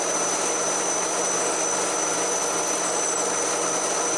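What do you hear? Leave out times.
Milling machine spindle running with a twist drill boring into a clamped metal block.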